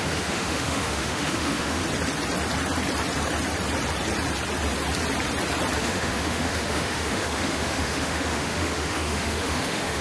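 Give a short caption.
Fast-flowing shallow stream rushing through whitewater rapids: a steady, even rush of water.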